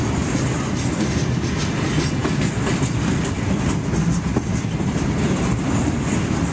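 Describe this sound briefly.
Empty freight flatcars of a steel train rolling past close by, wheels clacking over the rail joints.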